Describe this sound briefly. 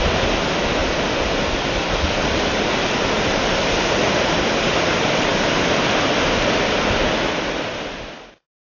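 Steady rushing of waves washing on a rocky shore, with no bird calls.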